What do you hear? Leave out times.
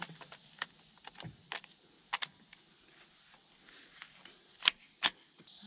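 Handling noise from a scoped Ruger 10/22 rifle on a bipod: a string of light clicks and knocks.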